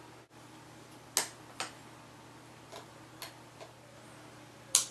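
About six sharp clicks and taps from a small screwdriver and the metal parts of a MacBook's battery bay being handled during a RAM upgrade. The loudest clicks come about one and a half seconds in and near the end.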